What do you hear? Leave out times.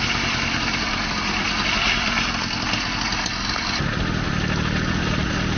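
80cc two-stroke motorized-bicycle engine on a homemade cargo trike running under way, its pitch rising and falling as the trike is ridden.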